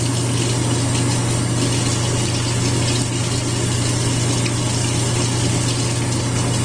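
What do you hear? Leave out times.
Steady, loud rushing noise with a constant low hum.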